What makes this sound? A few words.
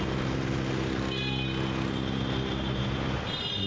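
music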